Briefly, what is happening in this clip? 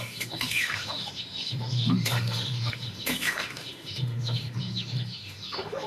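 Chickens clucking in the yard.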